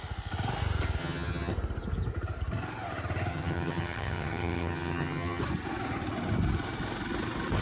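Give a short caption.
Engine sound across several edited cuts.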